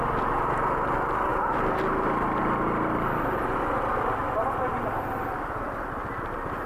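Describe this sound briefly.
Motor scooter engines idling at a standstill.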